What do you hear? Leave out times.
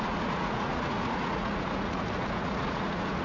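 Motorcycle at road speed: loud, steady wind rush on the microphone with the engine's drone beneath, holding an even pitch.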